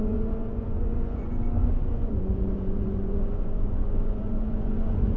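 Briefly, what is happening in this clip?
2023 Subaru BRZ's 2.4-litre flat-four engine at full throttle, heard from inside the cabin, revving up through the gears.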